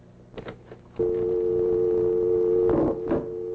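Desk telephone handset clicking as it is lifted off the cradle, then a steady dial tone coming on just over a second in, with two clicks near the three-second mark.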